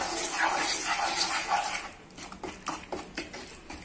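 Wooden spatula stirring and scraping a thick paste of maida flour roasting in ghee in a nonstick pan. The stirring is a steady rustling haze at first, then turns into softer, separate scraping strokes in the second half.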